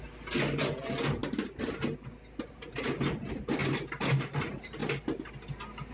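Mini excavator's engine running steadily while its bucket digs and scrapes through soil and broken concrete, with repeated knocks and scraping of rubble.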